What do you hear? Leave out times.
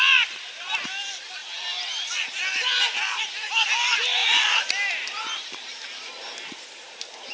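Australian rules footballers calling and shouting to each other across an open ground, unintelligible at a distance.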